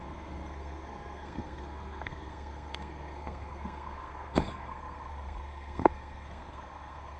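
Underwater sound over a reef: a steady low hum, with a few faint clicks and two sharp knocks, the second and loudest about five and a half seconds in.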